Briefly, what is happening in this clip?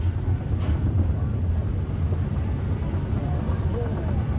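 Junior roller coaster train climbing the lift hill: a steady low rumble of wheels and lift mechanism running on the track.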